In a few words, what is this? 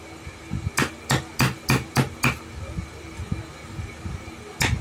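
hammer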